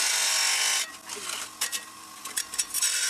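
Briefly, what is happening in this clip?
Water-cooled electric tile saw's blade cutting through a ceramic tile.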